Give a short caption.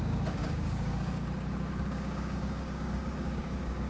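Allis-Chalmers Series IV farm tractor engine running steadily.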